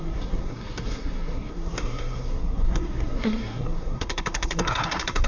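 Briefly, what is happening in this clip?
Low rumble inside a car cabin with scattered clicks and knocks.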